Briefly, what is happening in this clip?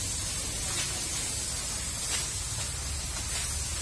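Water spraying from a hose onto a concrete floor: a steady hiss.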